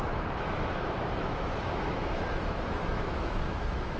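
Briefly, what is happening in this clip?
Airbus A340-300's four CFM56 turbofan engines at taxi idle: a steady jet rumble and hiss.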